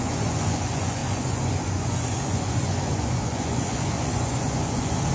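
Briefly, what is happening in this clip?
Paint booth ventilation fans running with a steady hum, under the hiss of a compressed-air spray gun spraying paint.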